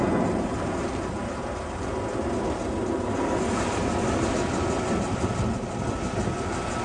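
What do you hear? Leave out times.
The six-cylinder engine of a 1907 Rolls-Royce Silver Ghost running as the car drives slowly across grass, with crowd voices around it.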